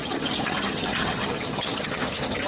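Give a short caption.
Water draining out of the freshly cut end of a copper water main pipe and splashing steadily, slowly easing. This is the water left in the long line running out after the supply was shut off, with no pressure behind it.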